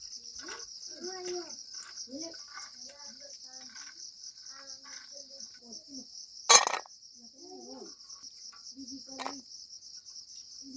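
Crickets chirping in a steady, high, rapidly pulsing drone, with broken snatches of faint voices. A single sharp knock comes about two-thirds of the way through and is the loudest sound.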